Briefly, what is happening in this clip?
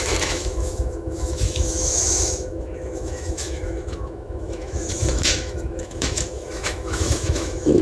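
Paper rustling and handling as coloring book pages are turned, with soft rustles and a few light clicks and knocks.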